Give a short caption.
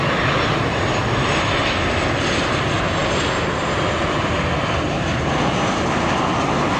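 Boeing 737-800's CFM56-7B jet engines on final approach, growing steadily louder as the airliner nears over a low rumble.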